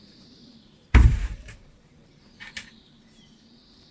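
A large, full plastic jug of rust-remover liquid set down on a carpeted workbench: one heavy, dull thump about a second in, then a faint click a couple of seconds later.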